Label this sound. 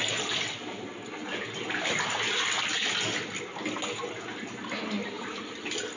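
water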